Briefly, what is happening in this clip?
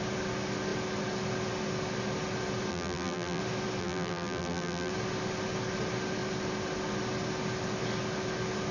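Steady fan hum and hiss with a constant low tone running under it, from machinery running in a small room.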